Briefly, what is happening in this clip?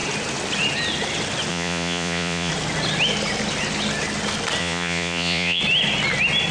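Forest stream rushing over rocks, a steady wash of water, with small birds chirping over it.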